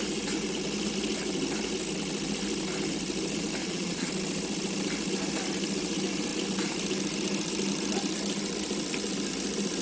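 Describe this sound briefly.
Pathex Model C 9.5mm film projector running steadily under its electric motor, its single-pin claw film-advance mechanism making an even, rapid mechanical clatter.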